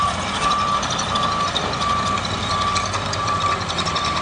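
Heavy-equipment backup alarm beeping steadily in single even tones, about three beeps every two seconds, over the low steady running of diesel engines from a tipped end-dump truck and a crawler dozer spreading gravel.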